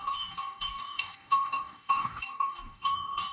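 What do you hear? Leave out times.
Two dogs chewing and lapping soft food from metal bowls: a run of quick wet clicks and smacks.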